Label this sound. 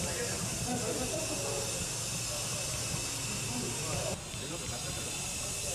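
hiss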